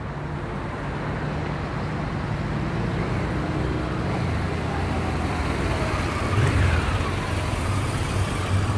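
Motorcycle engine approaching, growing steadily louder and passing close about seven to eight seconds in.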